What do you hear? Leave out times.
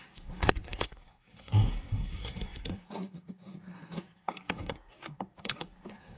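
Irregular clicks, taps and knocks of a flat-blade screwdriver working behind an Audi steering wheel against the airbag's retaining spring and plastic trim, prying to release the airbag.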